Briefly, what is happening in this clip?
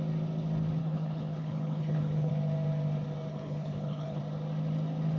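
Jeep Willys backhoe's engine running steadily as the backhoe digs.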